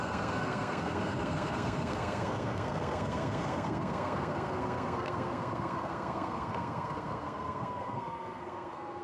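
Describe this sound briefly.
Sur-Ron X electric dirt bike riding: its motor and drive whine, rising and falling in pitch with speed over rushing wind and tyre noise.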